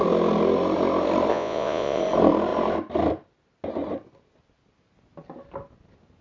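DeWalt 20V XR cordless jigsaw (DCS334) running and sawing through a wooden board for about three seconds, then stopping suddenly. A few wooden knocks follow as the cut-off pieces are handled.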